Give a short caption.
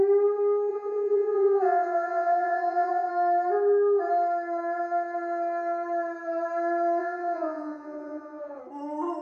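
A large wolf-like dog howling in long held notes that step between a few pitches.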